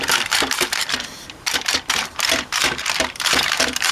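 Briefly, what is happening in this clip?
Plastic AT-ST toy from the 1990s Power of the Force line working its button-driven walking action: rapid plastic clicking and clacking as the legs step.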